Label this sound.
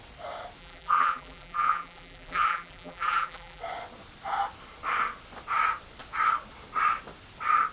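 balloon inflation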